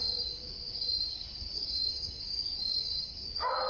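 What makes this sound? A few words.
dog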